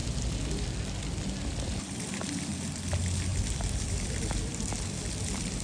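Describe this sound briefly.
Ground-level fountain jets splashing onto wet paving: a steady hiss of falling water with many small scattered splashes.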